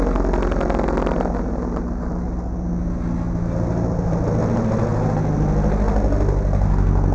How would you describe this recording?
British Motorcycle Grand Prix ... 600cc second practice ... recorder has options to scrub the speed of the track ... these are the bikes at 1/8 x ...